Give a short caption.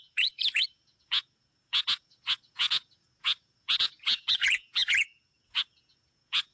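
Sooty-headed bulbuls (kutilang) giving harsh, agitated chattering calls in rapid bursts of sharp notes with short pauses between. This is the excited rival-challenging call used as a lure to draw other bulbuls in for trapping.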